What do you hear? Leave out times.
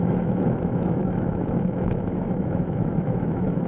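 Steady rumble of wind and road noise on the microphone of a Contour action camera fixed by a RAM arm mount low on a road bicycle that is riding along a street. A few faint clicks come through here and there.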